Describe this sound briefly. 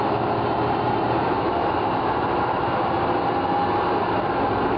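Detroit Diesel Series 50 diesel engine of a 1997 Orion V transit bus running steadily, with a whine held at a steady pitch. The uploader says the turbocharger is slightly overblown.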